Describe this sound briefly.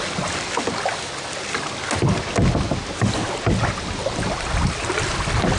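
Scattered knocks and clunks of the seat and gear being handled on a plastic fishing kayak.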